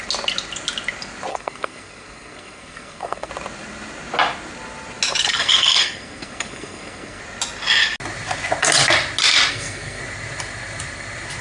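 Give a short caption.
Liquid ingredients poured into a glass mixing bowl, with clinks of small dishes and a spoon against the bowl.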